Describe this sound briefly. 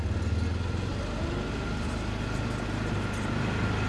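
Small utility vehicle engine running steadily and growing louder.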